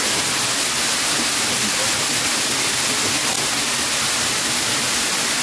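Waterfall pouring into a rock plunge pool: a loud, steady rush of falling water that cuts off suddenly at the end.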